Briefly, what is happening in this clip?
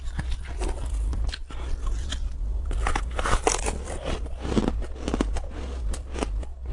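Close-miked crunching and chewing of crumbly purple ice, a dense run of crisp crackles.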